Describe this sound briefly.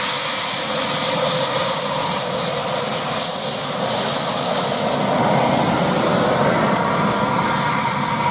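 Eurofighter Typhoon fighter jet's twin EJ200 turbofan engines running: a continuous jet rush with a high steady whine.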